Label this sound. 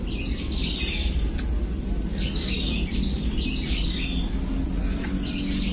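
bird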